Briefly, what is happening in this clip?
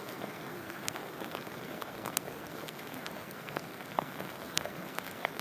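Hail falling on a forest floor of twigs and debris: a faint steady patter with scattered sharp ticks of single stones landing.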